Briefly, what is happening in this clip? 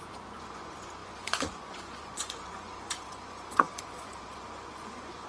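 Close-up eating sounds of boiled lobster and shrimp: wet chewing and squishing of the meat, with a few sharp clicks and smacks.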